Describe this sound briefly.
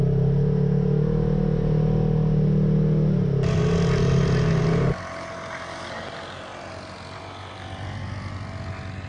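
A Polaris RZR side-by-side's engine runs steadily, heard from inside the cab.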